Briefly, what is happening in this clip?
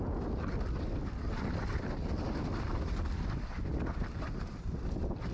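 Wind buffeting the microphone of a helmet-mounted GoPro Hero 9 during a mountain bike descent, a steady low rumble. Over it, the tyres roll on a muddy dirt trail and the bike's frame and drivetrain rattle with many small knocks.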